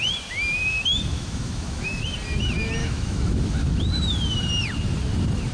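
Handler's whistle commands to a herding dog: two rising whistles near the start, a few short chirps around the middle, then one long whistle that rises and falls. Wind rumbles on the microphone throughout.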